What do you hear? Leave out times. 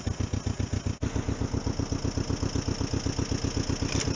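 The two-cylinder engine of a 1953 John Deere 40 tractor running with an even, pulsing beat.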